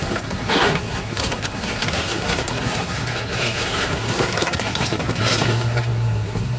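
Lions feeding on a kudu carcass: scattered crunching, tearing and rustling as they chew, with a brief louder rustle about half a second in. Under it runs the steady low hum of an idling vehicle engine.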